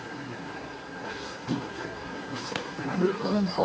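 Room tone with a faint steady high-pitched whine, a few soft brief sounds, and low murmured voices in the last second or so.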